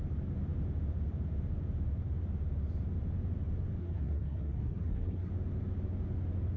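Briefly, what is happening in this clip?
Scania S520 truck's V8 diesel engine running under load while driving, with road noise, heard as a steady low drone with a faint higher hum.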